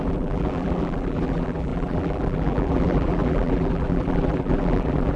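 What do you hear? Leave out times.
Steady rushing, rumbling noise with no distinct events, heaviest in the low range: wind buffeting the microphone.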